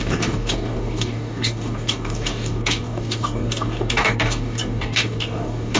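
Eating at a table: scattered small clicks of metal spoons and chopsticks against bowls and plates, with a couple of brief slurps or chewing noises, over a steady low hum.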